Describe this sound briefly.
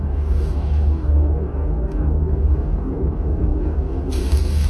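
Interior of an Amtrak Superliner sleeping car on the move: a steady low rumble of the running train, with a few sharp clicks and knocks from the car's fittings.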